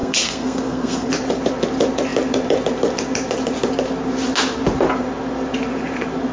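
Light, sharp clicks and taps in a quick, irregular run over a faint steady hum. The clicks stop about five seconds in.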